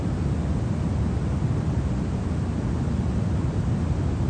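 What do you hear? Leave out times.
Steady, unbroken soft noise: a deep, even hiss-rumble weighted toward the low end, with no tones or clicks in it.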